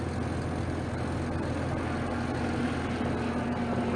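Bulldozer's diesel engine running steadily, heard from inside its cab.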